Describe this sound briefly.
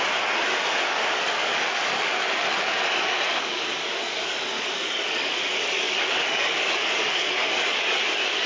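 Large football stadium crowd making a dense, steady roar of massed voices and whistling.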